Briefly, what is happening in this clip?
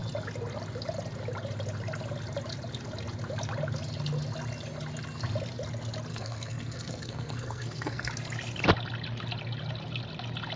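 Steady trickling water in a turtle tub over a low steady hum.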